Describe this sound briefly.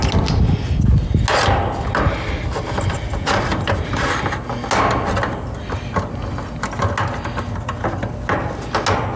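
Hand-handling noise of a round 45/5 dual run capacitor and its metal mounting bracket being worked into place in an air-conditioner condenser.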